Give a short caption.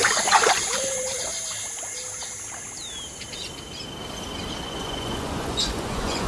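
Wet forest ambience.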